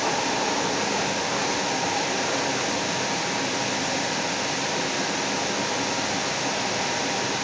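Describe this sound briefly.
Interior noise of a Seattle Link light rail car running at speed: a steady hiss and rumble of the train in motion, with faint steady whining tones underneath.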